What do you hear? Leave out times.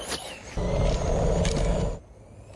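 RC van rolling over a gravel track, its tyres crunching and rattling over loose stones.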